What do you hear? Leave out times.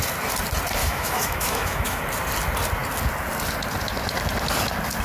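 A Bernese mountain dog and a flat-coated retriever scuffling and running on loose gravel and stones, their paws clattering in irregular clicks over a steady low rumble.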